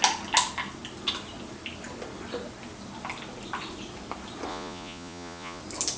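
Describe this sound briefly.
Ketchup squeezed from an upside-down plastic squeeze bottle into a measuring cup.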